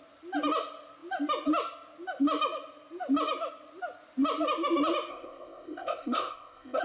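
Siamang gibbon calling: a series of loud, short pitched calls about once a second, with a quicker run of notes about four and a half seconds in.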